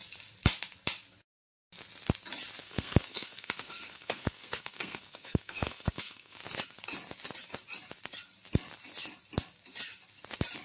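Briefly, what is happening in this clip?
Dried red chillies and garlic sizzling in hot oil in a kadai, with a metal spatula clinking and scraping against the pan as they are stirred.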